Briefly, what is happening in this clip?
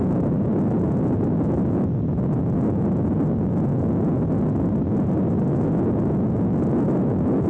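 Steady wind noise buffeting the microphone, a loud even rush with no breaks.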